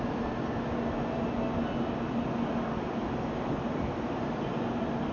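Steady hum and whir of N700 series Shinkansen trains standing at the platform with their on-board equipment running, with a low steady tone.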